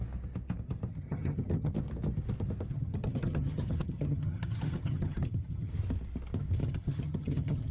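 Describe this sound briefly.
Steady wind rumble on the microphone, with dense, irregular clicking and knocking throughout.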